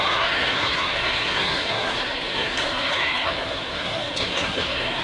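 Low murmur of crowd voices echoing in a gymnasium, with a basketball bounced on the hardwood floor by the shooter before a free throw.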